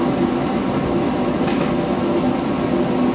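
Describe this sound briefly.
Steady hum and rush of a commercial kitchen's extraction hood fan and gas wok burner.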